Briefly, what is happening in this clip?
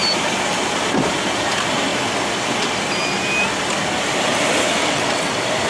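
Steady street traffic noise as a black Rolls-Royce Wraith pulls away from the kerb and drives off.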